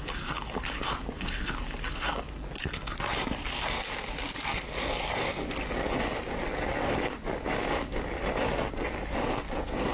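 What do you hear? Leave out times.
Close-miked crunching of shaved ice as chunks are bitten off and chewed, a dense run of crisp crackles and crunches with no words.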